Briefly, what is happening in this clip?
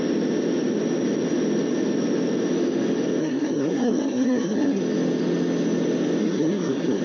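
Van's RV-12's Rotax 912 flat-four engine and propeller at full power through the takeoff roll, lift-off and climb, heard from inside the cockpit as a loud, steady drone.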